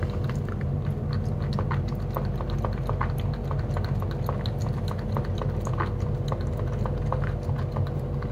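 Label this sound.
cat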